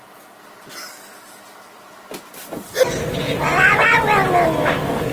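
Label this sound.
cat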